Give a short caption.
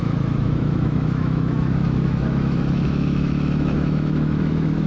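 Bajaj Pulsar NS200's single-cylinder engine running at a steady cruise, heard from the rider's seat.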